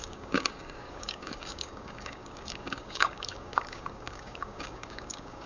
Sound effects > Human sounds and actions
FOODEat-Blue Snowball Microphone Tic Tac Nicholas Judy TDC
Someone eating a tic tac.
tic-tac, Blue-Snowball